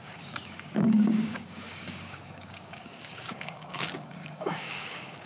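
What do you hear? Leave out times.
Knife and hands gutting a whole brown trout on a plastic cutting board: scattered wet scraping and small clicks.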